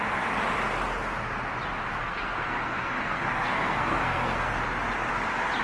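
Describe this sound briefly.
Road traffic: cars passing one after another.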